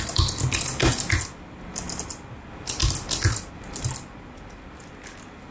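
Typing on a computer keyboard: a run of quick key clicks lasting about two seconds, then a few shorter bursts of keystrokes with pauses between them.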